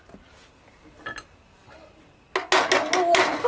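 Metal clattering and clinking: a hammer knocking against a sheet-steel appliance base plate and the motor mounted on it. The clatter starts suddenly about two and a half seconds in and carries on as a loud, rapid run of strikes.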